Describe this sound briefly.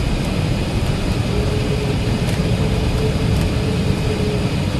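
Steady cabin noise inside an Airbus A380 taxiing: an even low rumble with a broad hiss over it and a few faint clicks.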